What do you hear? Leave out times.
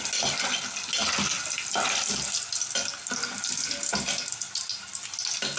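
Raw nendran banana slices frying in oil in an aluminium pot, stirred and scooped with a slotted steel spoon and a wire-mesh spider strainer. Irregular metal scrapes and clinks against the pot sound over a faint sizzle of the frying oil.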